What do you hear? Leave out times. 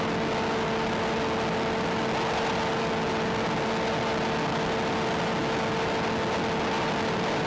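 Constant static hiss with a steady, unchanging hum of a few fixed tones, typical of the audio channel of an analog FPV video receiver.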